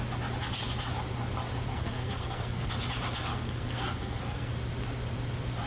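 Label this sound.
cardstock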